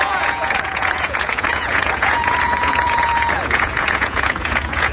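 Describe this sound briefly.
Crowd clapping and cheering.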